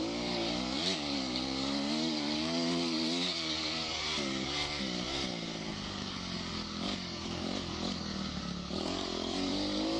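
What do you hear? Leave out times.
Motocross dirt bike engine heard on board from the rider's goggles, revving up and dropping back again and again as she rides the track.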